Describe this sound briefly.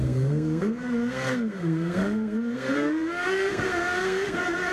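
Kawasaki ZX10-R 1000cc inline-four motorcycle engine in a Fiat Cinquecento race car, driven hard, its pitch climbing and dropping again and again through gear changes and corners.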